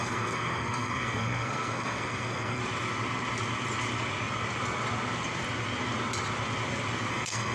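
Cabbage and chayote cooking in a wok over a gas burner, a steady hiss with a low hum underneath. A sharp knock about seven and a half seconds in, with a couple of fainter ones around it.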